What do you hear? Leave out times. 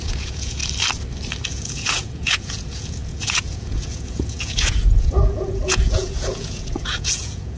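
Knife cutting a tough tendon out of an elk rib roast: faint crunching and tearing with scattered small clicks.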